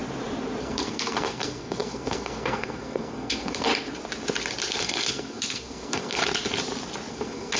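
Plastic packaging bag crinkling and rustling as it is handled and slit open with a utility knife to free an aluminium plate, with many irregular sharp clicks and crackles.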